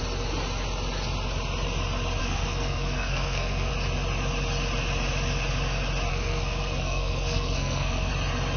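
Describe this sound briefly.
An engine running steadily.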